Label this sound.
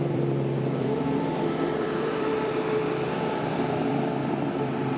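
diesel train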